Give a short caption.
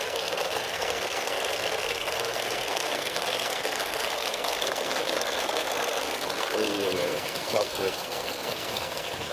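Heavy rain falling.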